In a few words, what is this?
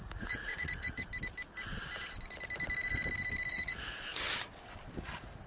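pinpointer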